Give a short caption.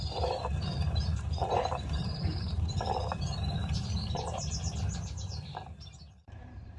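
Hand-turned stone quern grinding grain.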